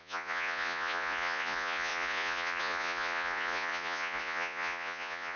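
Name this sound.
audience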